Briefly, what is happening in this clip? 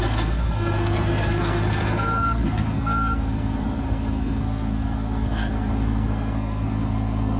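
John Deere 35G mini excavator with its diesel engine running steadily under hydraulic load.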